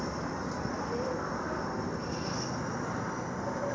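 Steam-hauled train pulling away down the line: a steady rumble of the locomotive and its coaches running on the track.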